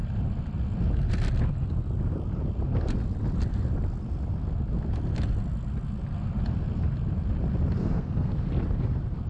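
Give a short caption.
Heavy wind buffeting and rumble on the microphone while riding.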